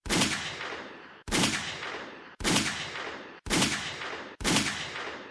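Five shots from a Sig Sauer P938 9mm pocket pistol firing MagTech Guardian Gold 115-grain +P hollowpoints into ballistic gelatin, about a second apart, each a sharp crack followed by a fading echo.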